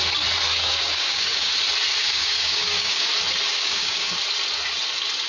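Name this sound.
sizzling water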